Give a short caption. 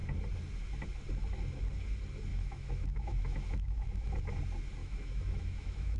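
Boat outboard motor running steadily while underway, with water rushing along the hull and wake. A heavy, even low rumble with a faint steady whine above it.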